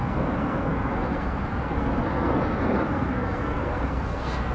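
Wind blowing over the camera microphone, a steady low rumble with no clear pitch.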